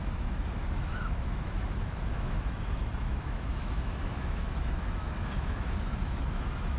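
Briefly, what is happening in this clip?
Steady low rumble of city traffic, an even noise with no single engine standing out.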